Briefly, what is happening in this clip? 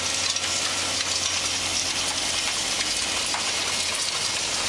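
Backers star screen running steadily: the drone of its Perkins diesel engine and screening deck, with a constant hiss of screened compost pouring off the conveyors onto the piles.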